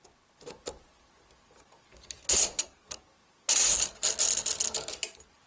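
AR-15 buffer and buffer spring being drawn out of the metal receiver extension. A few light clicks, then metallic scraping and rattling as the spring slides along the inside of the tube, longest and loudest in the second half.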